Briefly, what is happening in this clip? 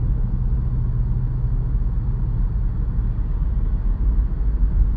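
Steady low rumble of a car driving, heard from inside the cabin: engine and road noise.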